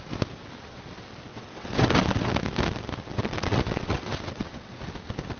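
Rustling and crackling of leaves and grass with irregular sharp clicks, getting louder from about one and a half seconds in.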